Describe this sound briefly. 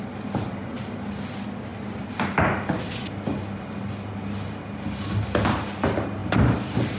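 Long wooden rolling pins rolling out thin sheets of noodle dough on a tiled table: a rolling rub with several sharp wooden knocks.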